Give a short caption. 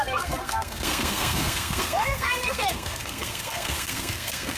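Boys jumping feet-first into a muddy river, with the splash of each body hitting the water.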